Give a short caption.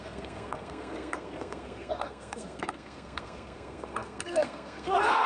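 Table tennis ball clicking sharply and irregularly off the bats and table during rallies, over low arena noise.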